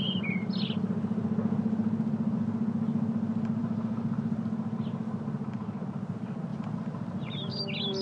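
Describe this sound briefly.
Small birds chirping in quick, high twittering bursts, about four bursts spread through, over a steady low rumble.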